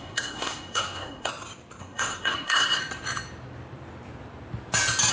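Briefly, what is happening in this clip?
A metal spoon scraping and tapping inside a small glass bowl, a quick irregular run of clinks, as icing sugar is knocked out into a mixing bowl.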